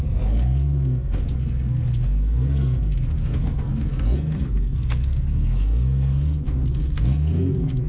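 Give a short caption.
Jeep Cherokee XJ engine heard from inside the cab, its revs rising and falling as it crawls slowly through a rock obstacle course. Frequent short clicks and rattles from the cab run through it.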